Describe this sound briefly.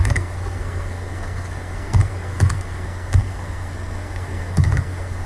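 Typing on a computer keyboard: irregular runs of key clicks over a low steady hum.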